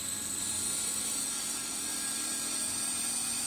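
Radio-controlled model helicopter running on the ground, its rotor spinning up: a steady high whine that rises slowly in pitch as the rotor gains speed.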